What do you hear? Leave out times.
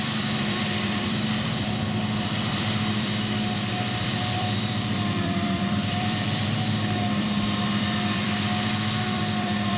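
Claas Jaguar self-propelled forage harvester at work chopping rye: a steady engine and chopper drone with a high whine.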